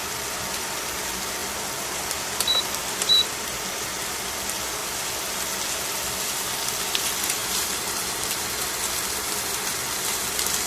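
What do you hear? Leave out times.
Fish fillets sizzling on aluminium foil, with a steady hum underneath.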